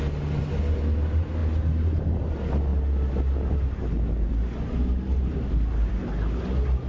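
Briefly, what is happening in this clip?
A boat motor running steadily, with wind rumbling on the microphone.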